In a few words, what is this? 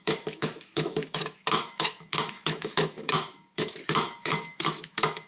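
utensil on bowl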